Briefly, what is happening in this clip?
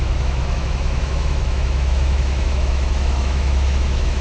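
Truck engine running steadily with a constant low drone and road noise, heard from inside the cab while driving.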